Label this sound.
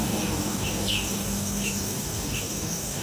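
bird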